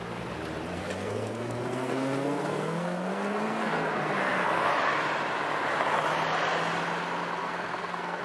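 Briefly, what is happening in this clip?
Modified Chevrolet Corvette Z06's V8, heard at its quad exhaust, revved several times and settling back to a steady idle between blips.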